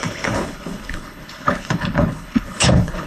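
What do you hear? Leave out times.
Sharp knocks and clunks of hand tools and the stock air intake being worked loose in a truck's engine bay.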